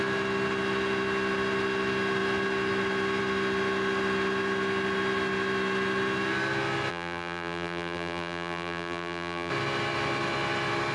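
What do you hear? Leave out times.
Speedboat engine running steadily under way with a constant droning note.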